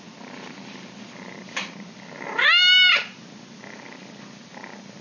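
Cornish Rex kitten purring steadily, with one loud meow about two and a half seconds in that rises and then falls in pitch.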